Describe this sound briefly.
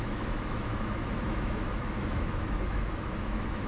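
Cabin noise inside a Boeing 777-300ER taxiing, its GE90-115B turbofan engines running steadily at low power: a loud, constant drone with a few held tones over a low rumble.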